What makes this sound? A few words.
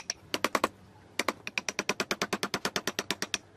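chisel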